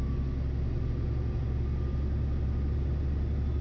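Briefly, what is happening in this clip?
Semi-truck diesel engine droning steadily inside the cab, with road noise.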